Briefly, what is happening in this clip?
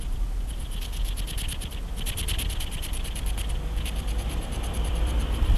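A hedgehog right up against the camera: dry scratching and rubbing sounds, heard as short runs of rapid fine clicks that come and go, over a low rumble.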